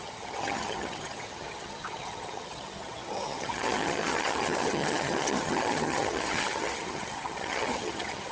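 Steady running water of a shallow river, with a person splashing through it as he swims for about three seconds, starting around three and a half seconds in, then wading.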